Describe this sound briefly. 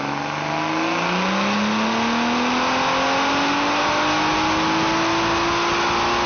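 Toyota Supra's B58 turbocharged 3.0-litre inline-six, fitted with a Remnant turbo kit, making a sixth-gear full-throttle pull on a chassis dyno.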